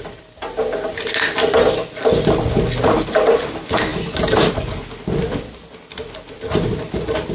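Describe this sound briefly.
Heavy #12 insulated copper wire being pulled through and wound around a microwave oven transformer's core by hand. The wire rustles and scrapes, and there are irregular knocks as the wire and the transformer bump against the wooden bench.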